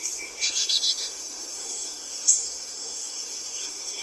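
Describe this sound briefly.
Songbirds calling outdoors: scattered chirps.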